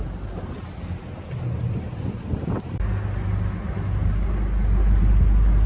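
Motorboat running underway: a steady low engine hum mixed with wind buffeting the microphone and water rushing past the hull, growing louder in the second half.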